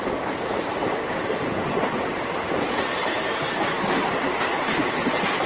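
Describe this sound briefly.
Steam-hauled passenger train running, heard from beside an open coach window: a steady rush of wheel, rail and wind noise with clickety-clack from the wheels.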